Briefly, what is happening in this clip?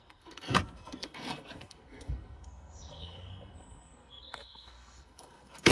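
Tailgate and doors of a 2006 Range Rover being opened and shut: a series of sharp clunks.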